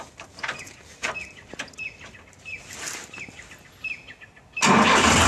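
Sonalika DI 750 Sikander tractor's diesel engine started with the key, catching suddenly about four and a half seconds in and then running loud at low revs. Before it, birds chirp briefly a few times and there are a few faint clicks.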